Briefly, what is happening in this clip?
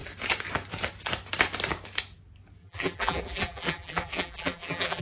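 A tarot deck being shuffled by hand: rapid dry card slaps and flicks.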